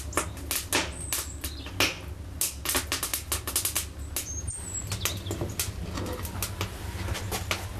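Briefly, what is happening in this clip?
A wire whisk beating a liquid in a stainless steel saucepan: a quick run of light clinks and scrapes as it strikes the pot's sides, with a few bird chirps.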